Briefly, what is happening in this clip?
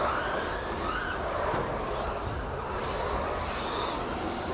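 Electric 1/10 RC stadium truck motors whining, the pitch rising and falling over and over as the cars accelerate and slow around the carpet track.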